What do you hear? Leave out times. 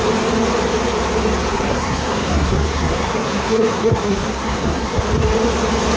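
Dense buzzing of a honeybee swarm pouring out of its wooden hive as the colony leaves with the old queen: a steady, loud hum, with a few short taps now and then.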